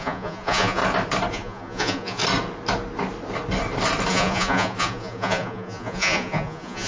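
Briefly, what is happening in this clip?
Hand screwdriver turning the screws of a round door-knob lock's metal mounting plate into a wooden door: a stream of fast ticks and scrapes as the screws turn.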